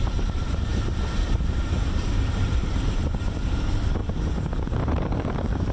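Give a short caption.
Steady rumble and rush of air from a moving Amtrak passenger train heard from a vehicle pacing it: the GE P42DC Genesis diesel-electric locomotives running at speed, with the rails and the car's own wind noise mixed in. A faint high whine drifts slowly in pitch.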